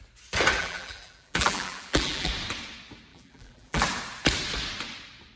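Five hand strikes landing on a freestanding mannequin punching bag, some in quick pairs, each hit echoing and fading in the room.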